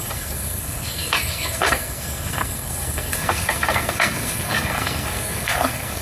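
Bamboo walkway slats knocking and clicking under bare feet as people walk across, a few sharp clicks about one and a half, three and a half and five and a half seconds in, over a steady low rumble.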